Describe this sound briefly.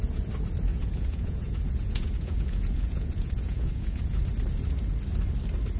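A loud, steady low rumbling noise with faint scattered crackles or clicks over it.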